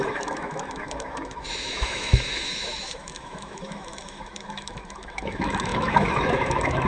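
Scuba diver breathing through a regulator underwater: a gurgling rush of exhaled bubbles, a hissing inhalation about two seconds in with a couple of low knocks, then another long burst of exhaled bubbles from about five and a half seconds.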